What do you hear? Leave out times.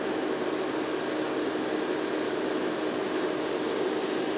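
Steady machine noise on an air base apron: a loud hum with several whining tones, like turbine or generator equipment running. It changes abruptly in level and pitch several times.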